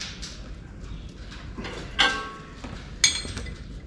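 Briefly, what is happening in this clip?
Ratchet wrench clanking and clinking on the steel bolt and cast front weight of a John Deere 4055 tractor as the weight is tightened down.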